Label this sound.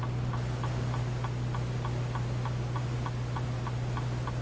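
turn signal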